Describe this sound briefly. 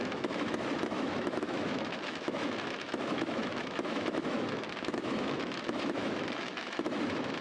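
Fireworks display going off.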